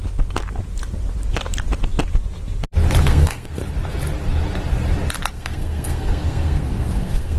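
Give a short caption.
Close-miked eating: biting and chewing dessert, heard as a dense run of crisp little clicks and crackles.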